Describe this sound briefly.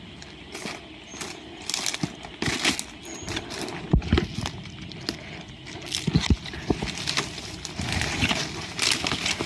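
Footsteps crunching and rustling through dry leaf litter and twigs on a rainforest floor, with undergrowth brushing past, in an irregular walking rhythm.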